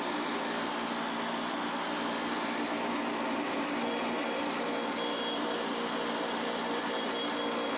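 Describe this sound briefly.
Small gasoline engine of a Chinese gas scooter running steadily at idle.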